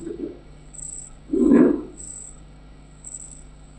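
A pause in speech: a faint, short, high-pitched chirp recurs about once a second over a low steady hum. About one and a half seconds in there is a brief, louder low sound like a breath or murmur.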